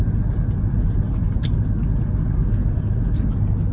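Steady low rumble of a car idling, heard from inside the cabin, with a few faint soft clicks from chewing.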